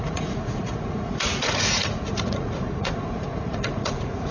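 Plastic retaining tabs of a laptop LCD bezel snapping and clicking as a flathead screwdriver pries the bezel away from the screen. A loud snap comes about one and a half seconds in, followed by a short crackle, then a few lighter clicks.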